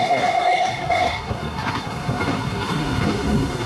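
Steam locomotive's whistle held on one steady note, stopping about a second in, over the running noise of the train on the rails with repeated wheel clicks.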